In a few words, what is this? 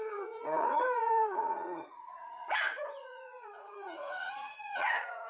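dog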